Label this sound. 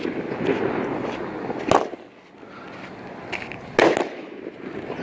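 fireworks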